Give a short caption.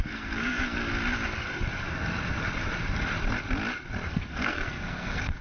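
Honda CRF450 dirt bike's single-cylinder four-stroke engine revving up and down again and again as the throttle is worked while riding. Underneath is a steady rush of wind and riding noise.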